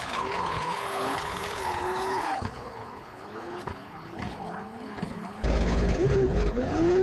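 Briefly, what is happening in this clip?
Nissan Skyline drift car's engine revving up and dropping again and again with tyre squeal as it drifts.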